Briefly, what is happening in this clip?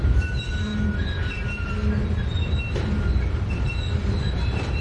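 Freight train of tank cars and covered hoppers rolling past: a steady rumble of steel wheels on rail, with high-pitched wheel squeal that comes and goes.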